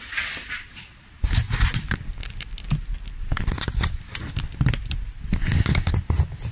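Handling noise from the recording camera being picked up and moved: a faint rustle, then from about a second and a half in a run of rubbing, scraping and knocking right on the microphone as the device is repositioned.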